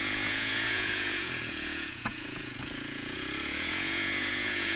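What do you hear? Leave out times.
Yamaha TT-R125 dirt bike's small four-stroke single-cylinder engine revving up and down in pitch several times while riding a rough trail, with a few sharp knocks and rattles from the bike over the ground.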